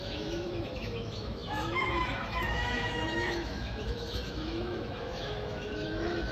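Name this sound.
dove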